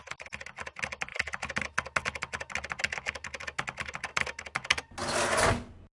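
Rapid, continuous typing on a computer keyboard, many key clicks a second. Near the end it gives way to a brief rushing noise of about half a second.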